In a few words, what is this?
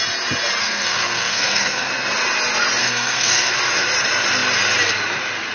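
circular saw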